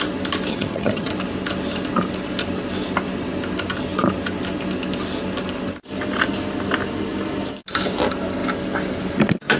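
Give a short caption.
Scattered clicks and clinks of small metal parts being handled: bolts, bracket and shock absorber of a Monorim rear suspension kit being fitted to an electric scooter. A faint steady hum runs underneath, broken by a few brief dropouts.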